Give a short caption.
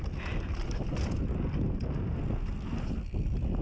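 Wind buffeting the microphone of a mountain bike's action camera as the bike descends at speed, with its tyres rolling over loose gravel and dirt and the bike rattling and knocking over bumps.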